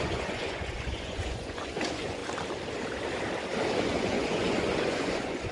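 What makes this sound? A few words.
ocean waves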